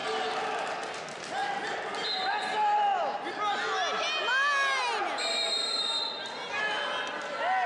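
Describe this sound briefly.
Coaches and spectators shouting over a wrestling bout, with thumps on the mat.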